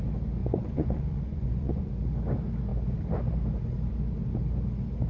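Steady low rumble with a few faint, scattered ticks and rustles.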